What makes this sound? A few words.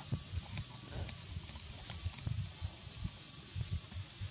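insects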